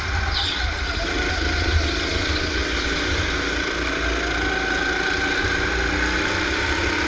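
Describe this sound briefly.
Go-kart engine running at speed.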